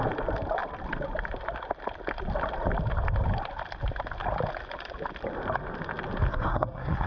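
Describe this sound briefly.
Water sloshing and gurgling around a GoPro in its waterproof housing while snorkelling, heard muffled, with irregular low thumps.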